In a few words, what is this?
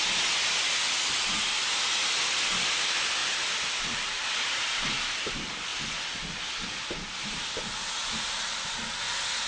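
steam locomotive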